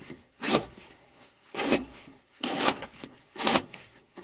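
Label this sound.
knife cutting rope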